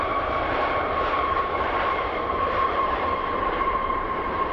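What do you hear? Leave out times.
The CFM LEAP-1B turbofans of a Boeing 737 MAX 8 running loud as the airliner rolls down the runway after touchdown.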